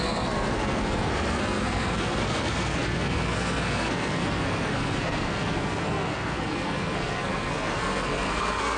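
Steady city street noise: a low rumble of road traffic, with no single sound standing out.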